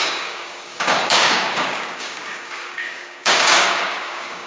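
Sharp clunks of hard objects knocked or set down on a metal workbench: a pair about a second in and a louder pair about three and a half seconds in, each ringing on in the big room.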